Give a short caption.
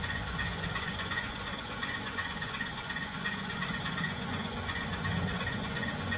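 Model railway goods train, a small steam-outline locomotive hauling wagons, running along the track: a steady whir and rattle with a faint, evenly repeating ticking.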